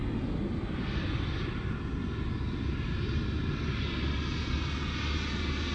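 A steady droning noise with a deep hum underneath, starting suddenly out of silence.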